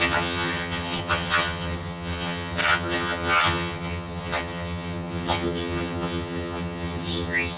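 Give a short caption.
Scattered sharp clicks and clinks of small hard objects being handled.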